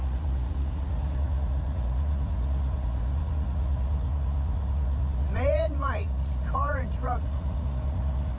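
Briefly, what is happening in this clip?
Semi-truck's diesel engine and road noise heard from inside the cab while driving.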